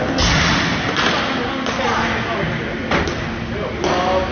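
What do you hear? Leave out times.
Hockey game sounds in a large hall: sticks and puck knocking and thudding against the floor and boards at irregular moments, mixed with players' shouts and calls.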